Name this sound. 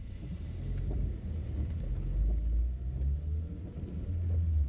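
thunder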